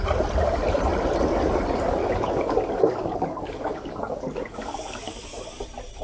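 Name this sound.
water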